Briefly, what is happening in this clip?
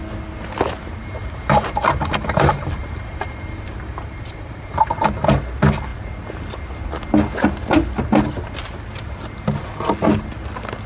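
Hand tools pulling old nails out of weathered reclaimed lumber: clusters of sharp metallic knocks and clinks.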